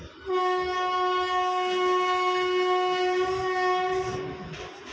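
A train horn sounding one long, steady blast of about four seconds, starting about half a second in and dying away near the end, over the running noise of the slowly moving train.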